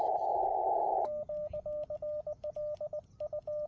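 Amateur radio transceiver hissing with receiver static. About a second in, the hiss cuts out and Morse code comes in as rapid beeps at one steady mid pitch, keyed on a brass Morse key, with a brief break near the end.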